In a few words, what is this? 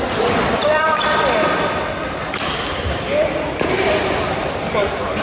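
badminton racket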